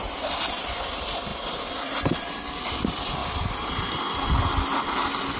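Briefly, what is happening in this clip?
Hand-held hot-air welding gun running with a steady motor hum and air hiss as a patch is heat-welded onto a PVC geomembrane liner.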